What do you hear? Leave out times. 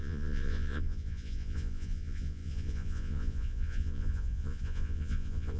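Underwater recording on a GoPro in its housing: a steady low rumble of water moving past the camera as the spearfisher swims up, with scattered small clicks and crackles.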